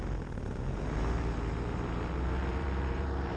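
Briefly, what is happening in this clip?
Paramotor engine and propeller running under power.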